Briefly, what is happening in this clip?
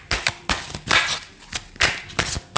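A deck of tarot cards shuffled by hand.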